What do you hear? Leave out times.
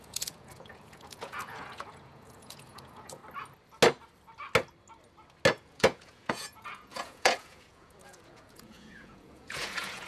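Garlic being peeled by hand, with faint crackling of the papery skins, broken by a run of several sharp knocks on a wooden chopping board.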